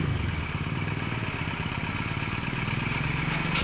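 Tata minibus engine idling with a steady, even low rumble. A short hiss comes near the end.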